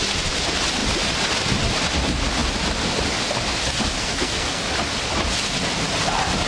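Log flume water rushing and splashing along the trough around the boat, a loud, steady wash of noise.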